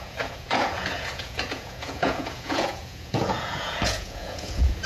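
A few faint, irregular clicks and knocks, about half a dozen, from hands-on work on a car during an oil change, with a low rumble coming in near the end.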